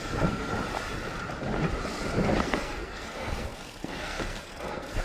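Mountain bike descending a rough dirt trail: tyres rolling over soil and roots, with frequent short knocks and rattles from the bike and wind on the microphone.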